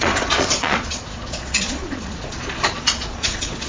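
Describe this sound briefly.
A toy poodle moving about and playing with a toy on a hard floor: scattered light clicks and taps over a faint hiss.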